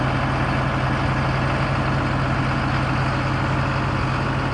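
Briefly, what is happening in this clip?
John Deere tractor's diesel engine idling steadily.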